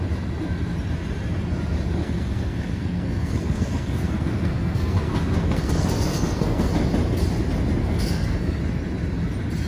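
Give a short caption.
Freight train's covered hopper and tank cars rolling past: a steady low rumble of steel wheels on rail.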